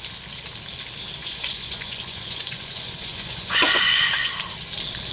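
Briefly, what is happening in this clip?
Food frying in a cast-iron skillet.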